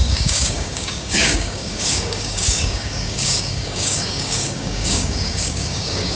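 Aerosol spray-paint can sprayed in short, repeated bursts of hiss, roughly two a second, one of them about a second in longer and fuller.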